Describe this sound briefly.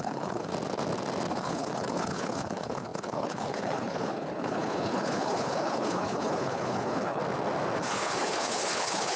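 Wind buffeting the microphone over the rush of the sea along the hull of a sailing ship under way.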